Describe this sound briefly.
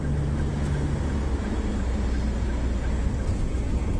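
Car cabin noise while driving: a steady low engine and road drone.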